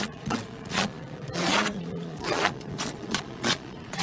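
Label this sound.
snow brush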